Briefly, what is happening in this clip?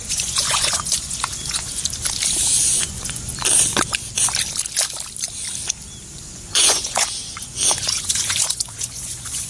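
Water trickling, sloshing and splashing into a muddy eel burrow in a rice-field bank, with many irregular splashes over a steady running-water hiss.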